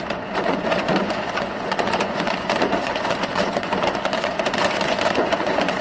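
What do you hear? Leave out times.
Hail mixed with heavy rain pelting the car's roof and windshield, heard from inside the car.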